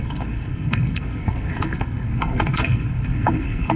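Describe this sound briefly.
Scattered light metallic clicks and taps of bolts, a washer and a bracket being fitted by hand on a solar street light's mount.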